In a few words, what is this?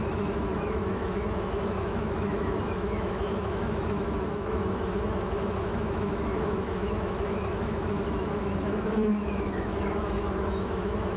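buzzing drone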